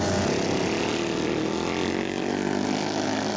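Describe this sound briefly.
Flat track racing motorcycle engines running hard around a dirt oval. The engine note rises and falls again and again as the riders accelerate and back off, with two bikes running close together.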